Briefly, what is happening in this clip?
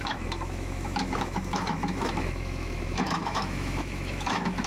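JCB 3DX backhoe loader's diesel engine running steadily.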